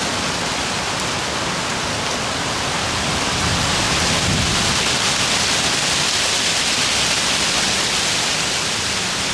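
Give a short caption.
Steady rain falling on leafy trees, with wind moving the branches.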